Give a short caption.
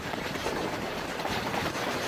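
Narrow-gauge steam train running, heard from its passenger coaches: a steady rumble of the cars, with the wheels clacking over the rail joints.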